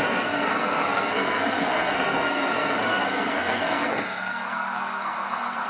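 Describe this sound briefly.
Sage (Breville) Oracle Touch's built-in conical burr grinder grinding beans straight into the portafilter.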